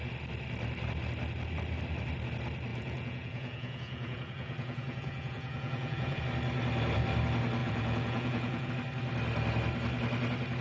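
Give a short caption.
Milling machine running, an end mill cutting a slot through steel plate under hand-cranked table feed.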